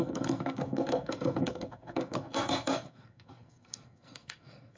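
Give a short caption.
Small metal pistol parts handled by hand on a paper-towel-covered bench: scattered light clicks and taps of a pistol slide, sight and screws.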